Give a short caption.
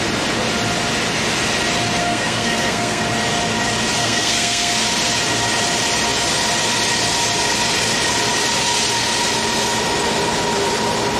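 JR EV-E301 ACCUM battery-electric train pulling away.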